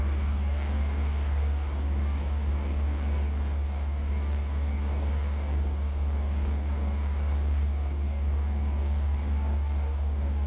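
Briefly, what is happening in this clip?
A steady, deep low drone with a faint hiss above it, unchanging throughout.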